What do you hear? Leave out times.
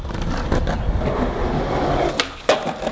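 Skateboard wheels rolling over concrete and rough asphalt with a steady rumble, broken by sharp clacks of the board popping and landing. The sounds come in several separate runs.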